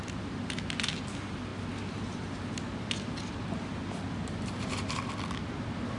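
Light clicks and rustling of dried beans being pressed onto glued paper by hand, in a few small clusters, over a steady low hum.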